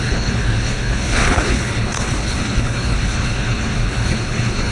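Steady background hiss and low hum with a faint rustle and a single sharp click about two seconds in.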